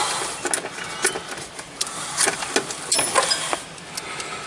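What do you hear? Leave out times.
Scattered metallic clicks and clinks of hand tools and a steel battery hold-down bracket being handled and fitted over a car battery.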